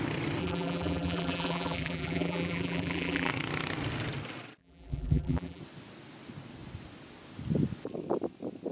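Street traffic with motorcycle engines running steadily, which stops abruptly about four seconds in. After that there is quieter outdoor sound with a couple of low thumps and faint voices near the end.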